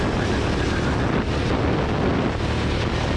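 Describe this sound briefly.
Gasoline go-kart engine running hard through a lap, its revs rising and falling through the corners, under a steady rush of wind on a helmet-mounted camera.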